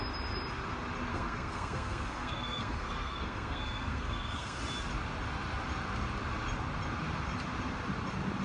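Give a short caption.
Hong Kong double-deck electric tram running along its street track.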